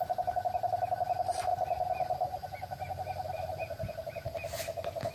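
Night chorus of calling animals: a steady, rapidly pulsing low trill, joined from about half a second in by a faint run of short higher chirps, about four a second.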